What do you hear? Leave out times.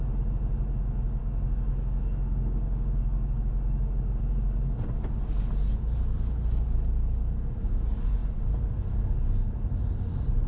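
Car engine and road noise heard from inside the cabin.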